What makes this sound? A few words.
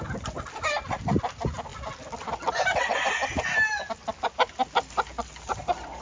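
rooster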